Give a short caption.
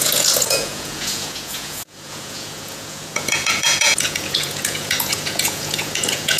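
Spices sizzling in hot oil in a small steel tempering ladle.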